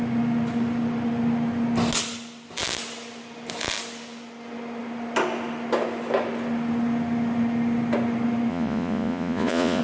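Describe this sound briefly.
A steady electrical hum from a workshop machine, over scattered knocks and clicks of sheet-steel panels being handled.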